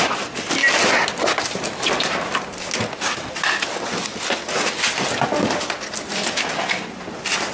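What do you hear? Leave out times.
Cardboard carton being pulled up and off a gas-welding cart: irregular rustling and scraping of cardboard, with scattered sharp knocks.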